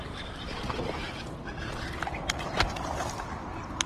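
Water splashing and sloshing at the side of a kayak, with a few sharp clicks and knocks, as a hooked bass is fought and swung out of the water near the end.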